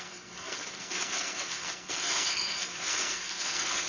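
Thin plastic bag crinkling and rustling in irregular spurts as hands pull it open to unwrap something, louder from about two seconds in.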